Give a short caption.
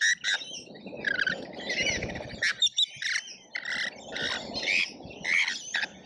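A group of rainbow lorikeets screeching and chattering, harsh, rapid calls following one another almost without a pause.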